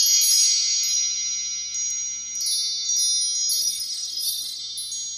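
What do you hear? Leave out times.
High chimes struck in quick succession.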